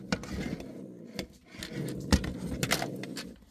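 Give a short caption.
Clattering, scraping and rustling as a long grabber pole is jabbed and dragged among shoes and clutter under a wooden dresser.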